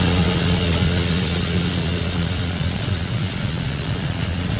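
A motor vehicle's engine idling, a low steady rumble that slowly fades, with a faint high ticking repeating about five times a second.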